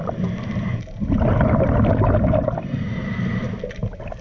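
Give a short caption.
Scuba diver breathing through a regulator, heard underwater.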